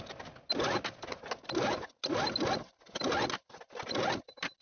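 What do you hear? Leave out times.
Domestic sewing machine stitching a seam through linen, heard as about eight short bursts separated by silence.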